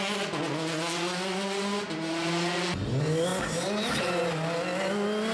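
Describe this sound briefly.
Rally car engines at high revs in competition, the pitch dropping on lifts and downshifts and climbing again under acceleration. The sound jumps abruptly from one car to the next a few times.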